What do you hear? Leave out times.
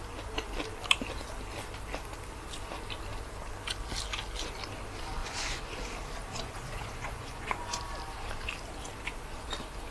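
A man chewing and biting a mouthful of fish-head curry and rice, close-miked, with many short wet mouth clicks and occasional crunches.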